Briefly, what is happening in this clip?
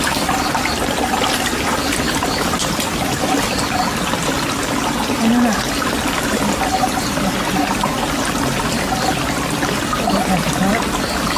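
Shallow rocky stream trickling steadily, with a few faint clicks and small splashes from hands working in the water.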